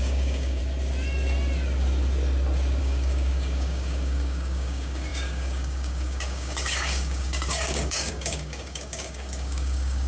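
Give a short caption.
Eggs and chopped onion sizzling as they fry in a pan, with a metal spatula stirring and scraping against the pan.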